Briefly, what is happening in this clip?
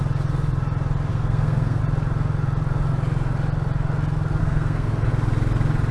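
Royal Enfield Classic 350's single-cylinder engine and exhaust running steadily as the motorcycle is ridden along at an even pace.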